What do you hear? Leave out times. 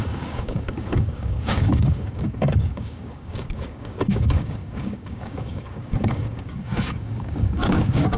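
Irregular rustling, clicks and knocks of a wiring harness being handled and pulled through a rubber firewall grommet.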